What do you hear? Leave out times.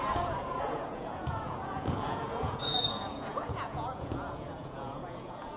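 Volleyball being struck with sharp smacks several times during a rally, with players and spectators calling out and cheering around it, and the echo of a large hall.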